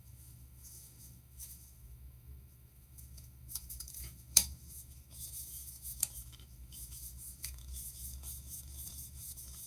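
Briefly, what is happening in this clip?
Hard plastic model-kit parts being handled as a thin red plastic band is worked onto the rim of a white plastic cup: faint rubbing and scraping.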